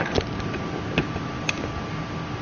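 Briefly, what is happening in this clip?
Scattered light ticks and clicks from the water-filled aluminium drink can on the induction heater coil, over a steady faint hum.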